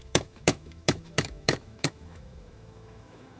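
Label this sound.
screwdriver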